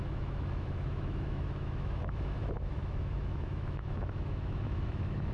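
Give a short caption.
Triumph Street Twin's parallel-twin engine and exhaust running steadily under way, holding an even pace with no sharp revving.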